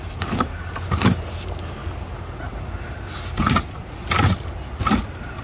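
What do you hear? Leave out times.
Steel garden rake scraping and dragging through loose soil in the bottom of a trench, in short, irregular strokes, about a dozen of them.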